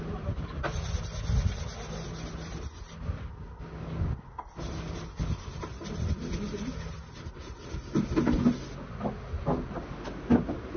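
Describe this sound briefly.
A small metal part being hand-lapped on a flat steel plate with abrasive paste: a gritty scraping rub that goes on unbroken, over a steady low hum.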